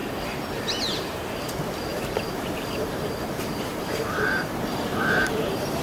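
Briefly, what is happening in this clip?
Outdoor ambience.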